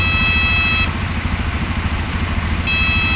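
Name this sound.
level crossing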